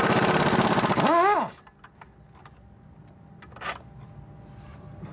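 Pneumatic impact wrench hammering on a bolt for about two seconds, its rattle ending in a brief rising-then-falling whine as the trigger is let off. After that come a few light clicks and knocks of hand tools on metal.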